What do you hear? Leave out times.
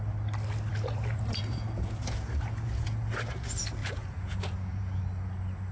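A catfish splashing at the water's surface as it is pulled off a trotline and netted beside a boat, with small splashes and drips.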